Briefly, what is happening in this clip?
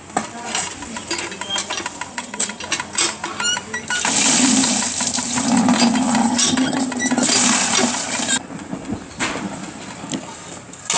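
Steel plates and a spoon clinking and scraping on concrete in scattered clicks.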